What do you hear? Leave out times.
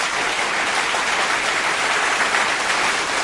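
Steady applause.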